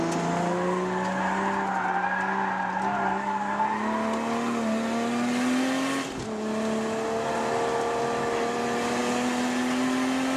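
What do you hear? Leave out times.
Toyota Supra MKIV's 2JZ-GTE twin-turbo straight-six, heard from inside the cabin while being driven hard on track.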